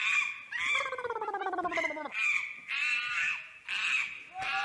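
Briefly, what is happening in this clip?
A voice making short, high-pitched, bird-like cries and squeals.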